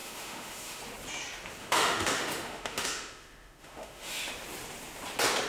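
Sharp thuds and slaps from karate students moving through a kata on the dojo floor: bare feet stepping and stamping and uniforms snapping on techniques. The loudest comes about two seconds in, followed by two smaller ones, and another strong one comes near the end.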